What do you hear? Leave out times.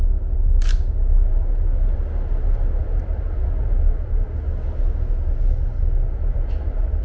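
Steady low rumble of an aerial cable car cabin running along its cables, heard from inside the cabin, with a few brief faint clicks.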